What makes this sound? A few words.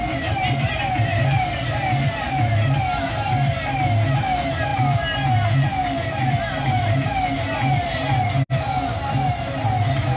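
siren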